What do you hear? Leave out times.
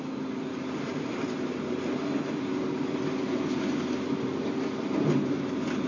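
Hammel VB 950 DK pre-shredder running under load: its engine keeps up a steady low hum while the shredder shafts grind through scrap in the hopper, with a noisy crunching that swells and eases and an occasional sharp knock.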